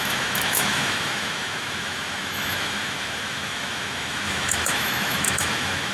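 A few sharp computer keyboard and mouse clicks over faint room hiss as a character is typed into a code editor: one about a second in, then a quick cluster of four near the end.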